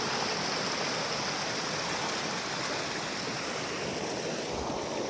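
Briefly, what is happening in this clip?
A mountain creek rushing white over rocks and fallen logs in a small cascade.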